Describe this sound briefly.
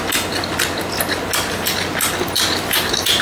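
Close-up chewing and biting of skewered baby octopus, with frequent sharp wet clicks and smacks of the mouth.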